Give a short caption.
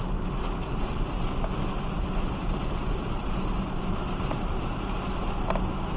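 Steady loud noise of heavy rain on a car and its tyres on the wet road, heard from inside the moving car's cabin, with a steady low hum underneath.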